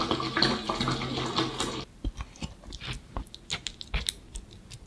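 Silicone spatula working thick, sticky caramel walnut nougat: dense wet squelching and crackling while it is stirred in a saucepan. About two seconds in, this gives way to sparse, separate sticky clicks and squishes as the nougat is spread into a tart shell.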